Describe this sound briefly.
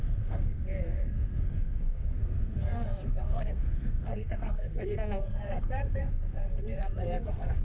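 Steady low rumble of a coach bus's engine and road noise heard inside the cabin, with people's voices talking throughout, too indistinct to make out words.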